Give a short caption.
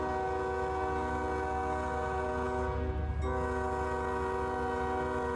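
Air horn of an approaching GE Evolution-series diesel locomotive sounding three long chord blasts.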